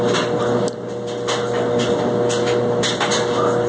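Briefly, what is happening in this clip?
Rustling of clothes and scattered soft knocks as a small child stuffs laundry into the drum of a front-loading washing machine, over a steady hum.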